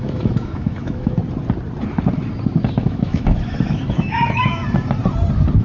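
Rolling suitcase wheels clattering over a brick-paver walkway: a quick, uneven run of small clacks and knocks.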